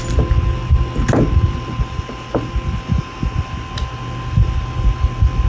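Small pliers and beads clicking against wire as the beaded legs are bent and adjusted, a few separate clicks with the loudest about a second in, over soft low bumps of handling.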